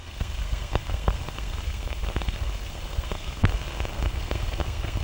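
Crackle and scattered pops of an old film soundtrack over countdown leader, with one sharp pop about three and a half seconds in and a low hum coming up near the end.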